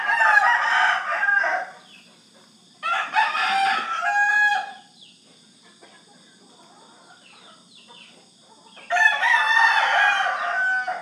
Sound effects > Animals
250727 052111 PH Roosters chicken chicks and dogs in the morning
Roosters, chicken, chicks, crickets and dogs in the morning. Recorded from the window of a house located in the surroundings of Santa Rosa (Baco, Oriental Mindoro, Philippines)during July 2025, with a Zoom H5studio (built-in XY microphones). Fade in/out and high pass filter at 180Hz -48dB/oct applied in Audacity.
ambience, atmosphere, barking, birds, chick, chicken, chickens, chicks, cock-a-doodle-doo, countryside, crickets, dog, dogs, farm, field-recording, insects, morning, outdoor, Philippines, rooster, roosters, Santa-Rosa, soundscape